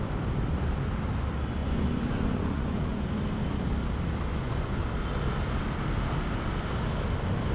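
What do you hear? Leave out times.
Motorcycle riding in slow, dense city traffic: a steady low rumble of the bike and the road.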